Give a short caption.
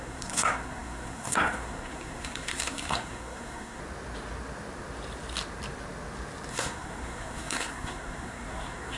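Chef's knife chopping celery on a bamboo cutting board.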